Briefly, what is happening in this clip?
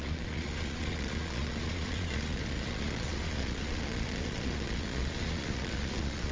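Passenger coaches of a departing long-distance train rolling past close by, a continuous rumble of wheels on the rails as the train gathers speed.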